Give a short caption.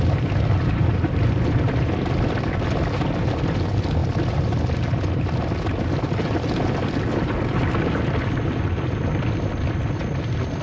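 A wildebeest herd stampeding.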